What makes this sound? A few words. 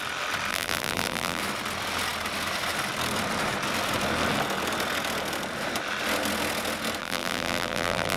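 reciprocating saw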